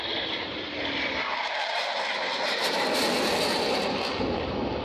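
Jet aircraft engine noise that swells about a second in and stays loud as the jet flies by in a display pass, with a deep rumble joining near the end.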